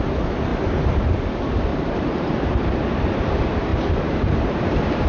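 Wind gusting on the microphone over the steady wash of ocean surf.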